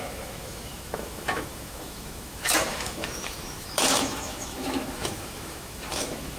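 Light clicks and taps from a steel tape measure being handled against a metal radiator and front panel: a handful of short knocks, the two loudest about two and a half and four seconds in.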